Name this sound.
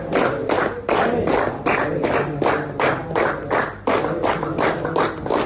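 crowd clapping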